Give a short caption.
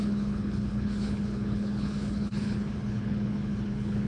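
A steady low machine hum.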